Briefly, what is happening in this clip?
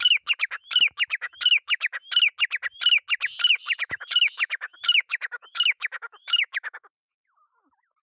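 Grey francolin calling.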